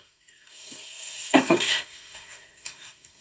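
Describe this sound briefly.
Wooden mallet knocking a small glued wooden dowel into a hole in a birdhouse front.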